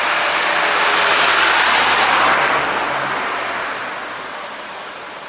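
A car passing on a wet road: its tyre hiss swells to a peak about two seconds in, then fades away as it moves off.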